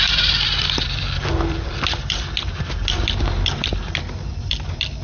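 Homemade DC-motor model tractor hauling a mud-loaded trolley over loose soil: gritty crunching and irregular sharp clicks over a faint steady hum, with a short hiss at the start.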